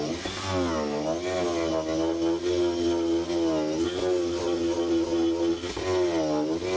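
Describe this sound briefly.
Power grinder with a ball-shaped carving head grinding out the hollow of a cherry-wood dish blank. The motor whine rises and falls in pitch as the head bites into the wood and eases off.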